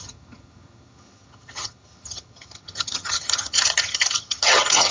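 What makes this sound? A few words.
foil wrapper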